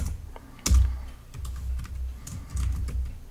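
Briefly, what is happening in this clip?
Typing on a computer keyboard: uneven keystrokes.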